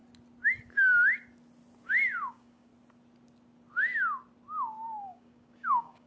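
A series of about seven clear whistled notes, spaced irregularly, most rising and then falling in pitch and each under half a second long.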